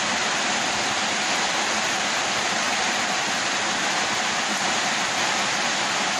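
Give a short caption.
Heavy rain falling steadily on leaves and ground, an even, dense hiss.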